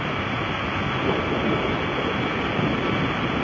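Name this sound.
noise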